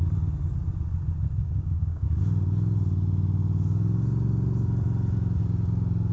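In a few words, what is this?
motorcycle engine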